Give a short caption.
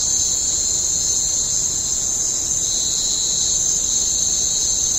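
Steady high-pitched chorus of insects, crickets or cicadas.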